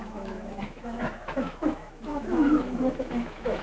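Indistinct voices of several people talking, too unclear to make out words.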